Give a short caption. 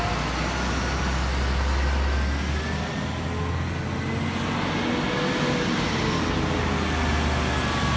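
Hino side-loader garbage truck at work: the lifter arm tips a wheelie bin.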